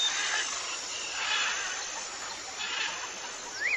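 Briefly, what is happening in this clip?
Several birds calling and chirping.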